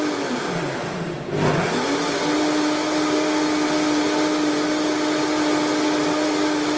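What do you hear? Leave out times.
Vitamix blender running steadily, pre-blending kale, medjool dates and water into a green liquid.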